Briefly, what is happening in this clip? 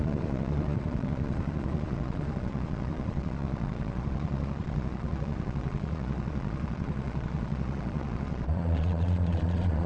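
Stadler Citylink tram-train pulling past close by: a steady rumble of wheels and running gear on the track.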